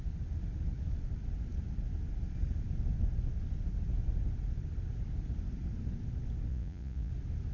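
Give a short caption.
Steady low outdoor rumble, with no clear pitch and a slightly wavering level.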